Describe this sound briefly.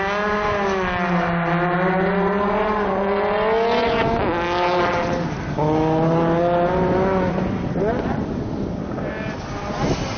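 Audi Sport Quattro E2's turbocharged five-cylinder engine running hard as the car is driven around the track, its note rising and falling with the throttle.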